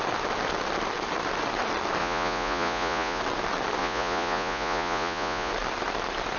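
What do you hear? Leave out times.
Rain falling steadily, a dense patter with no distinct tones.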